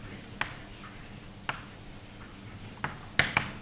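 Chalk tapping on a blackboard while writing: about five sharp, irregular taps, two in quick succession near the end being the loudest.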